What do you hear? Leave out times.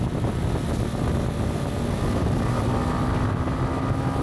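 Yamaha MT-125's single-cylinder four-stroke engine running under way.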